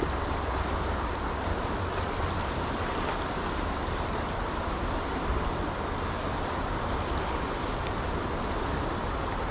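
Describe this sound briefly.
Fast river current rushing steadily through a riffle, with a low rumble of wind on the microphone.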